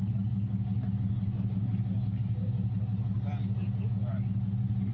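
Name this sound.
car engine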